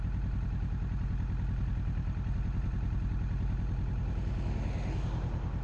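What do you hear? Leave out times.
Kawasaki Ninja 650's parallel-twin engine idling steadily.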